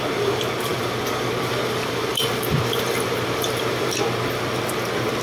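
A person eating rice and stewed fish with his fingers: soft wet chewing and mouth sounds, with a few short clicks, one sharp and loud about two seconds in, over a steady low hum.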